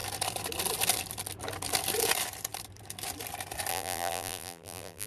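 Rapid crackling and clicking of plastic as a projector headlight unit in clear protective film is pushed and worked by hand into a plastic headlight reflector housing. It eases off near the end.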